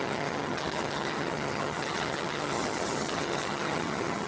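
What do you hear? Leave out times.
New York City subway train running through an underground station, wheels clacking repeatedly over the rails.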